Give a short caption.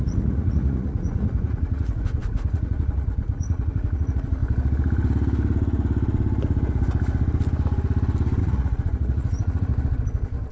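Motorcycle engine running with a steady, rapid pulsing exhaust note.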